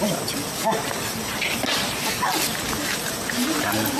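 A few brief, scattered macaque calls, short squeaks and coos, with a sharp click about two seconds in.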